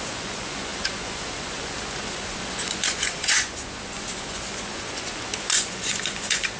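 Sharp plastic clicks and clacks from a toy gun's moving parts being worked by hand: a few about two and a half seconds in, the loudest just after, then a quick run of about six clicks a couple of seconds later.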